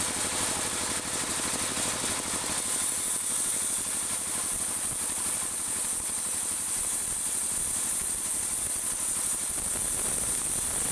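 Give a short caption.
Band sawmill running, its blade ripping a dry teak offcut into boards over the steady machine hum.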